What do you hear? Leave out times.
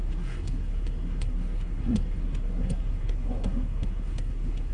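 Car engine running steadily as heard inside the cabin.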